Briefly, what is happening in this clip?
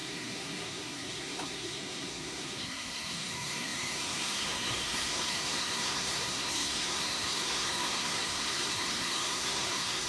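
Nextech V300 vertical CNC machining center running, a steady rushing machine noise with a faint whine.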